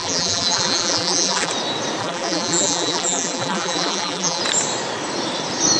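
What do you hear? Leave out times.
Outdoor ambience with birds chirping in the background.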